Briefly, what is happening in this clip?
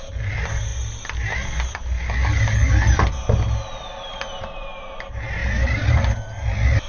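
Battery-powered remote-control toy aeroplane driving across a cloth-covered table: its small geared drive motor whirring in spurts, stopping and starting several times, with clicks and high whines sliding in pitch.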